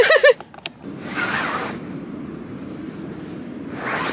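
A short laugh, then two soft rustling swishes of tent fabric and bedding as a person shifts lying down, over a steady low rumble.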